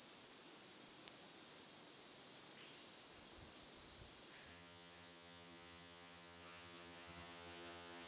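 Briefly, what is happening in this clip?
A dense chorus of buzzing insects in a mangrove swamp.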